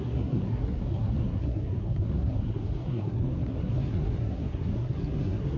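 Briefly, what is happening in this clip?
The big blower dryer of a Ryko Radius automatic car wash running, heard from inside the van's cabin as a steady rush of air.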